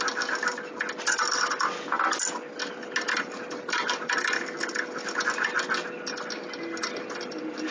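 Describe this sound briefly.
A hand tap cutting threads in a metal plate, turned and backed off by hand, giving irregular metallic clicks and ticks.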